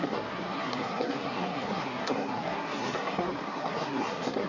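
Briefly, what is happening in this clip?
JR West 223 series electric train running along the line, heard from the cab: a steady rolling rumble of wheels on rail.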